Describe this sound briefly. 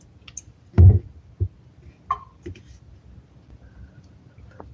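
Light clicks and knocks from handling a plastic creamer bottle while pouring creamer into a ceramic coffee mug.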